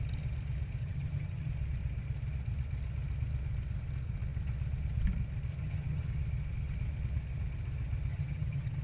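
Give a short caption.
Motorcycle engine idling and pulling at low speed with a steady low rumble, heard from the rider's own bike.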